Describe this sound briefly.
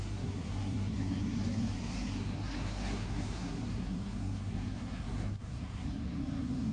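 Riverboat engine running with a steady low drone and hum, heard from on board over the hiss of rushing water and wind.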